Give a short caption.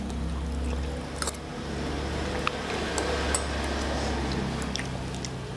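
Close-up eating sounds: chewing and wet mouth sounds from a meal of rice and beef soup, with a metal spoon and fork clinking and scraping against a ceramic plate several times.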